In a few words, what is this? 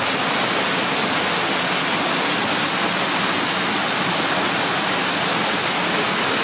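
rushing noise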